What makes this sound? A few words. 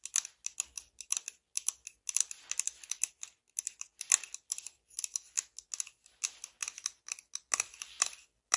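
fingernail tapping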